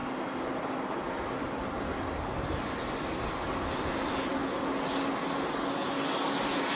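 Jet engines of an airliner taxiing past at close range: a steady rumble with a low hum, and a high turbine whine that grows louder from about two and a half seconds in.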